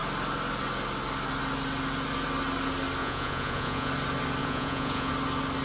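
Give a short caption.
Doosan DBC-130L-II CNC horizontal boring mill powered on, its motors running with a steady machine hum and a low tone that comes and goes. A few faint clicks sound over the hum.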